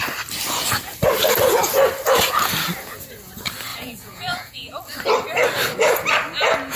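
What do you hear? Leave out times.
Young husky play-fighting with another young dog.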